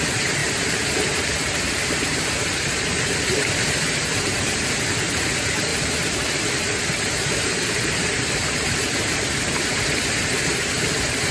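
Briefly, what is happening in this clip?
Fast-flowing stream rushing over rocks: a steady, even rush of water that does not change.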